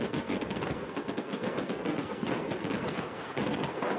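Daytime aerial firecrackers bursting overhead in a dense barrage: many sharp bangs a second running together into a continuous crackle. The sound is the lo-fi track of a Super 8 sound film.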